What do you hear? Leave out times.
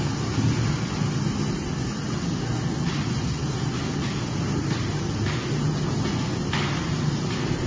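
Automatic turntable pallet stretch wrapper (Yupack T1650F) running a wrapping cycle: a steady mechanical running noise with a thin high whine on top and occasional faint light clicks.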